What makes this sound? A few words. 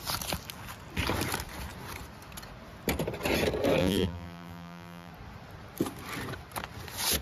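aluminium foil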